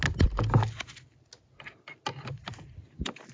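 Diagonal cutters snipping the steel flush cable of a Thetford Aqua Magic IV toilet pedal: a sharp snap under half a second in, then a few lighter clicks.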